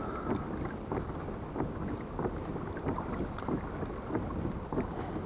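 Water lapping quietly against a plastic kayak hull on a calm sea, with small slaps every half second or so, over a light hiss of wind on the microphone.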